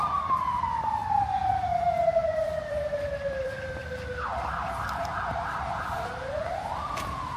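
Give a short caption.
Emergency vehicle siren.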